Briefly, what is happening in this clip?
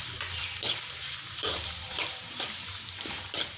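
Chopped onions sizzling steadily in hot oil in a non-stick kadhai, stirred with a steel spoon that clicks and scrapes against the pan many times.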